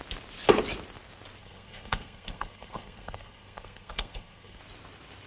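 Scattered clicks and light knocks of a record being taken from a rack and set on a record player, the loudest about three-quarters of a second in, with smaller ones around two, three and four seconds in.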